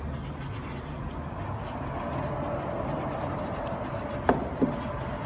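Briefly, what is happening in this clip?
Bristle detail brush scrubbing degreaser foam over engine-bay plastics and metal, a steady rubbing broken by a few sharp taps as the brush knocks against parts.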